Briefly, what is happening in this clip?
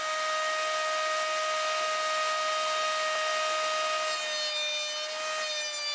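A table saw cutting an MDF board along a sacrificial fence: a steady running whine that wavers in pitch over and over as the board is fed into the blade, with steadier stretches between.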